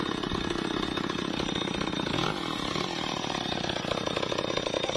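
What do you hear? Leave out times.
Two-stroke chainsaw cutting through teak logs under load.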